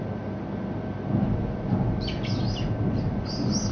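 A run of short, high chirps, like small birds calling, starting about halfway in, over low steady room noise.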